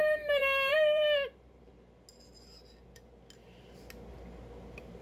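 A high, wavering vocal note, sung in falsetto and held, that cuts off about one and a half seconds in. Then a few small clicks, and soft sipping through a straw from a glass soda bottle.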